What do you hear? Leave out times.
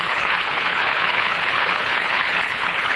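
Studio audience applauding steadily, heard through a dull-sounding early-1950s television recording.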